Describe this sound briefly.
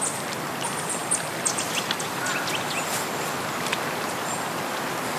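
Steady rushing of a small forest stream, with a few faint high chirps and ticks scattered over it.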